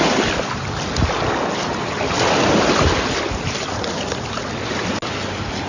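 Small waves lapping and washing over a sandy shore in shallow water, swelling louder twice, with some wind buffeting the microphone.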